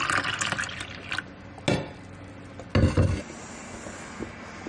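Coffee pouring from a carafe into a ceramic mug, the stream thinning out and stopping within the first second or so. Then a sharp click, and about three seconds in a louder knock with a low thud.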